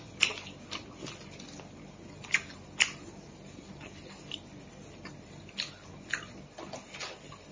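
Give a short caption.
Irregular soft clicks and crackles from fried chicken being handled and pulled apart by hand in a paper takeaway box.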